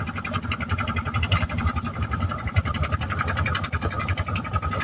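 Steady fast-pulsing high buzz of insects in the riverside vegetation, over a low irregular rumble of wind on the microphone.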